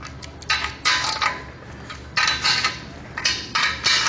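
Sharp metal clinks, about nine at uneven spacing, some with a short ring, as a hand wrench works the bolts of the parking-brake assembly on the back of the transmission.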